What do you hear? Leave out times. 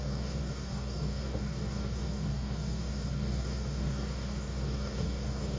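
Kubota SVL90-2 tracked skid steer's four-cylinder turbo diesel running steadily as the loader works its arms and moves.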